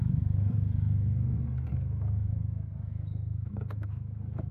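A vehicle engine running with a steady low drone, with a few light clicks and knocks of a socket wrench turning a screw in a washing machine's plastic base.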